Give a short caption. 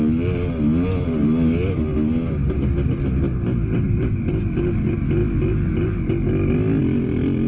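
Honda CR500's two-stroke single-cylinder engine under riding load, its revs climbing and dropping over and over as the rider accelerates, shifts and backs off.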